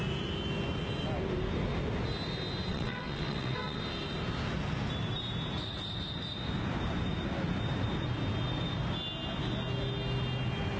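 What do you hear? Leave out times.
Busy street ambience: traffic running steadily with vehicle horns honking now and then, and people talking.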